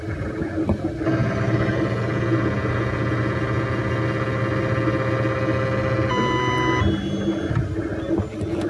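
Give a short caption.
Formlabs Form 1+ resin 3D printer running mid-print.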